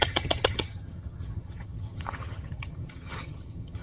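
Footsteps on a gravel and dirt track: a quick run of short crunches in the first second, then only faint scattered ticks.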